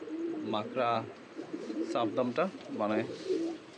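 Domestic pigeons cooing: a low, wavering murmur that runs under a man's voice.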